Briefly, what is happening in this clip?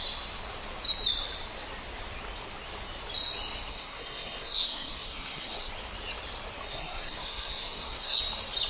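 Canaries and Gouldian finches giving many short, high chirps and calls scattered throughout, over a steady background hiss.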